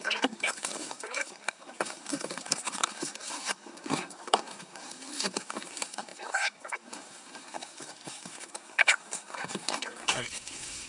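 Hands handling a cardboard box and a plastic-wrapped speaker enclosure: irregular knocks, taps and rustling of cardboard and plastic.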